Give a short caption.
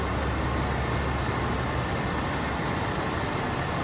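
Scania G400's 13-litre straight-six diesel idling steadily.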